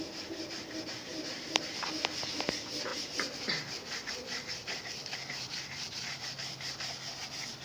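Stiff scrubbing brush worked back and forth over a wet steel drill hammer coated in degreaser: a continuous scratchy rasp of bristles on metal, with a few sharp clicks about two seconds in.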